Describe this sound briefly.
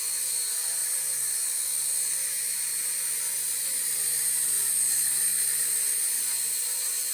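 Walkera Genius CP V2 micro collective-pitch RC helicopter hovering: the steady high-pitched whine of its electric motors and spinning rotor blades, swelling slightly a couple of times as it moves.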